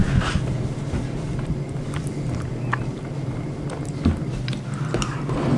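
Metal spoon stirring yogurt and strawberries in a ceramic bowl: a sharp click at the start, then scattered light clicks and soft scrapes.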